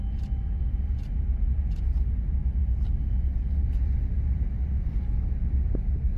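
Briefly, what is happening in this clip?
Steady low rumble of outdoor harbour ambience, with a faint steady hum above it and scattered faint ticks.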